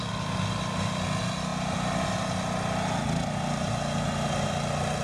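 Chainsaws running steadily while wood is carved, with a slight rise in engine pitch about three seconds in.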